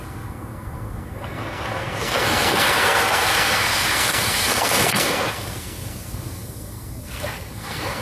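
Small waves washing in against the shore. The wash swells about one and a half seconds in and ends with a sharp slap about four and a half seconds in, over a steady low hum.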